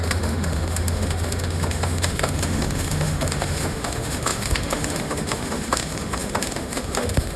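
Burning coals in a stove crackling and popping with many sharp little snaps as the fire is fanned and throws sparks. A low steady hum runs under it for about the first half.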